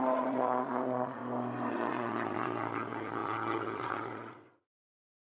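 Propeller engine of a Pitts aerobatic biplane in flight, a steady drone that fades out about four seconds in.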